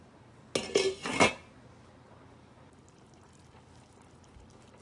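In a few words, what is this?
pot and utensils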